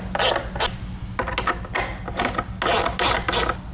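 Hand tools and metal parts being worked at the timing end of an engine: a run of short, irregular rasping clicks and rubs.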